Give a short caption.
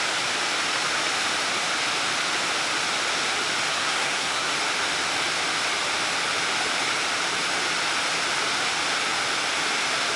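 The Fountain of Neptune's tall water jets and cascade splashing down into the pool: a steady, unbroken rush of falling water.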